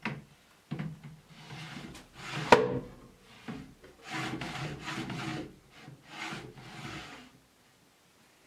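Wood rubbing and scraping against wood in four strokes of about a second each, after a few light clicks, with a sharp knock about two and a half seconds in.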